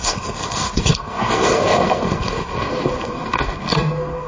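Sharp metallic clicks from a Savage Mark II bolt-action .22 rifle being handled: magazine and bolt being worked. A few light clicks come early, then two louder ones close together near the end.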